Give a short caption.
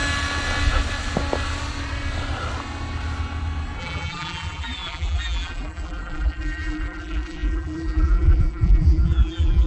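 Mini Skyhunter R/C plane's electric motor and propeller whining in flight.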